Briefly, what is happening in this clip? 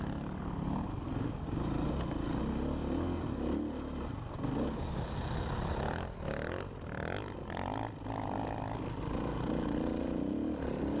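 KTM enduro dirt bike's engine running hard under load on a rough trail, its revs rising and falling as the rider works the throttle.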